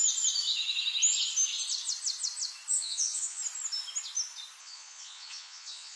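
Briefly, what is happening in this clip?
Birds singing outdoors in bouts of rapid, high chirps and trills, with quieter pauses between.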